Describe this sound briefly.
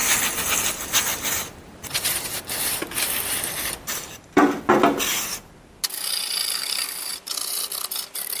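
Aerosol can of rust remover spraying onto a rusty axe head in several long hissing bursts. There are a few knocks.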